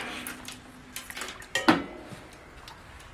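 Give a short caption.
Water splashing and streaming off a scalded chicken as it is dipped in and lifted out of a pot of hot scald water, used to loosen the feathers for plucking.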